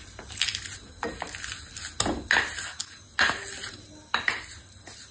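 A wooden spatula taps and scrapes against a glass bowl, knocking grated jaggery out into a pan. It gives about seven sharp, irregular clinks. The jaggery has set firm and sticks to the bowl.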